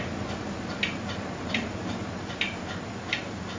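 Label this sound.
ticking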